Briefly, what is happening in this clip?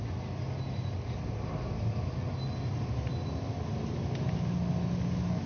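Cabin sound aboard a 2011 NABI 40-SFW transit bus: its Cummins ISL9 inline-six diesel and ZF Ecolife six-speed automatic transmission running.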